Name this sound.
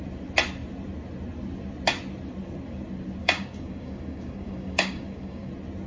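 metronome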